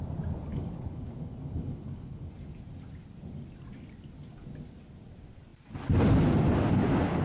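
Thunderstorm: rain with low rolling thunder, then a sudden loud thunderclap about five and a half seconds in that rumbles on.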